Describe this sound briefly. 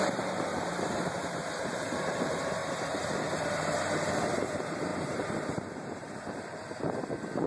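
John Deere 764 High Speed Dozer's 6.8-litre diesel engine running under load as the machine pushes black dirt, growing fainter as it moves off.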